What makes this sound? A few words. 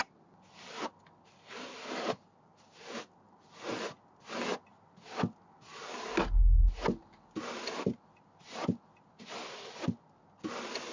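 trowel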